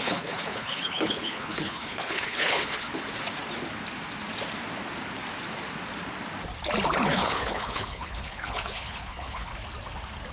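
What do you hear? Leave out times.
Steady flow of a small river with birds chirping, including a quick run of repeated chirps early on, and the splashing of kayak paddle strokes in the water.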